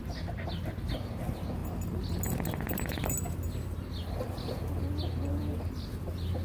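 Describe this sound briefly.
Rat terrier mother and her five-to-six-week-old pups at rough play, heard faintly: soft scuffling and small dog sounds.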